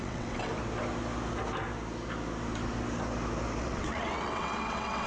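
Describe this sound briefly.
A press running with a steady low hum while scrap metal clanks and knocks repeatedly.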